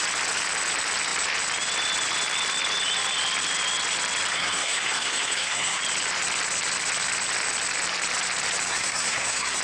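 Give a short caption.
Audience applauding steadily: a dense, even clatter of many hands.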